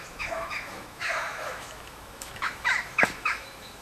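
Birds calling in short, scattered chirps, with a sharp knock about three seconds in.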